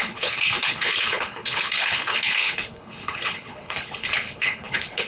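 Non-transparent plastic film wrapper being peeled off a disposable vape: dense crinkling crackle for about three seconds, then fainter scattered crackles and clicks.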